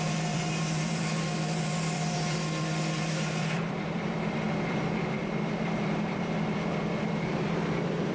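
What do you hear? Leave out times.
Circular sawmill at work.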